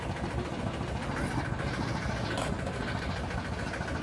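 Motor-driven sugarcane juice crusher running steadily, a dense low drone with a constant thin whine over it. A single sharp click a little past halfway.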